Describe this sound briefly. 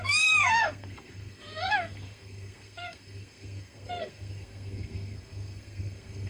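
Two-day-old newborn kittens mewing.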